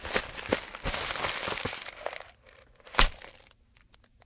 Handling and opening a box from Amazon
Handling and opening a medium-sized Amazon box. Ripping the package open after shaking it. Pulling out the plastic air pouches and multiple small products from the box. Rustling items around. Setting items down on a desk. Throwing the box.
Recorded in my studio on a Neumann TLM 103 microphone.
amazon, handle, opening, packaging, plastic, shake, squish, ziplock